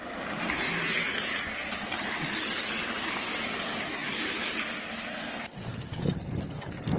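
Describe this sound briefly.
Steady wind rush on the microphone during a ride, with no clear engine note.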